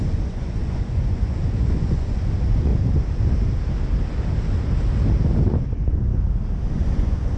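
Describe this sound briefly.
Strong wind buffeting the microphone over the rushing noise of heavy breaking surf, steady throughout, with a faint steady high whine above it.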